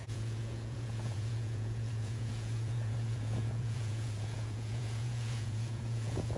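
A boat engine's steady low drone, with wind buffeting the microphone and the wash of choppy water.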